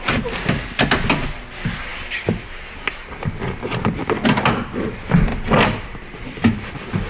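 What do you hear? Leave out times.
Double front bench seat being swivelled round on a bolt-in swivel base plate: irregular clunks, knocks and scraping from the seat frame and plates.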